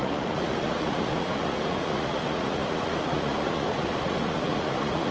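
Full-scale wind tunnel running with air blowing over a rear wing: a steady, unbroken rush of air with a faint high whine over it.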